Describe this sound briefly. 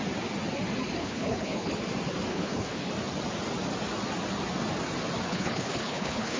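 Steady rush of hot-spring water pouring down the travertine terrace cascades, with bathers' voices mixed in.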